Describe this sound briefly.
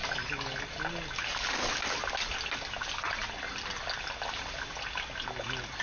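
Water trickling steadily at a fishing pond.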